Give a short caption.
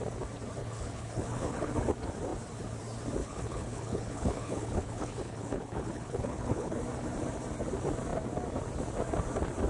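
Outboard motor running steadily at speed, with wind buffeting the microphone and the rush of the boat's wake.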